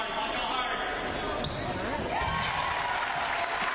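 A basketball bouncing on a hardwood gym floor, with a few dull thumps about two and a half seconds in, over the voices and chatter of a crowd in the gym.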